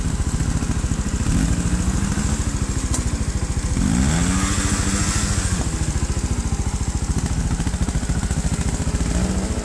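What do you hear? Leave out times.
Trials motorcycle engines: a steady low engine running underneath, with revs swelling up and dropping back several times as a bike works up a climb.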